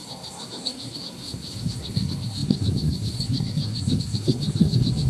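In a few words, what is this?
animal trill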